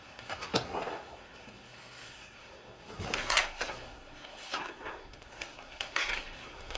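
A handful of separate knocks and clatters a second or so apart, the loudest about three and a half seconds in.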